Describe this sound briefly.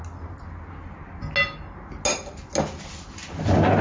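Dishes and cutlery clinking at a meal table.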